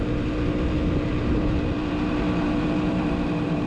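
Portable 12-volt air compressor running steadily while inflating a 4WD tyre back up after beach driving, a loud steady hum over a fast mechanical chatter. It cuts off suddenly near the end.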